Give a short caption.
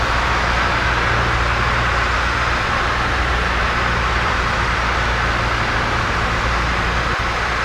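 Single-engine Cessna's piston engine and propeller droning steadily, heard inside the cabin on final approach.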